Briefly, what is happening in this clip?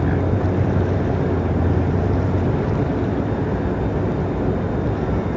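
A motor boat under way: a steady low engine hum under an even rushing noise of water and wind.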